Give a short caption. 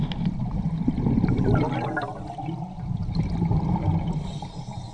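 Scuba regulator breathing heard underwater.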